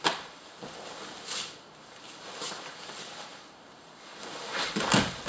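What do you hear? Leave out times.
Karate partner drill on a foam mat: a few sharp slaps of blocks and bare feet.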